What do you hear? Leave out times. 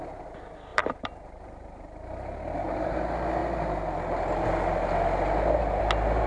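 Lada Niva engine working under load as the off-roader pushes through deep mud.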